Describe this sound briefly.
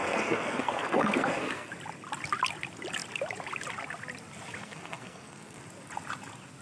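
Water splashing in a shallow stream as a person wades and beats the surface.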